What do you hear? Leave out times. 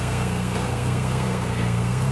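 Nissan Patrol GU's engine running at low revs under load as the 4x4 crawls up a rock step, the revs rising and falling a little.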